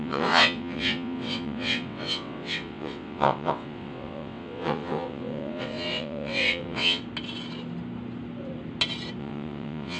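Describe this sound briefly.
Metal ladle scraping and clinking against a metal wok in repeated bursts of quick strikes as the last of the cooked shrimp and butter-garlic sauce is scooped out.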